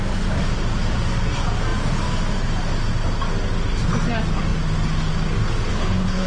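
Steady low engine hum of street traffic, with voices of other diners in the background.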